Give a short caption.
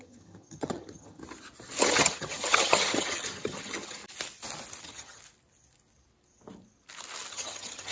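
Packing tape on a cardboard parcel being slit with a utility knife and torn off, in short bursts with silent pauses between.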